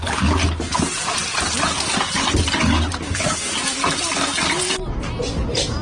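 Water running from a bathroom sink faucet into the basin, with a dog lapping at the stream. The running water stops about five seconds in.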